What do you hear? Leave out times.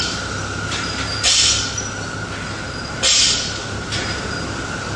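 A person's sharp, hissing exhales, one with each toes-to-bar rep on a pull-up bar.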